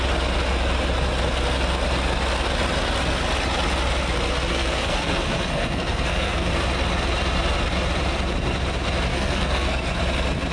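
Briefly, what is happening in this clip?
John Deere 4050 tractor's six-cylinder turbocharged diesel running steadily at low engine speed as the tractor drives slowly.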